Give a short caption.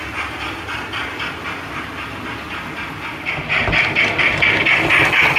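Steam locomotive chuffing in a steady, even rhythm with hiss, slowly fading away.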